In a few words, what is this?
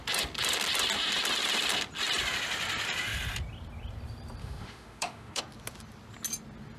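impact wrench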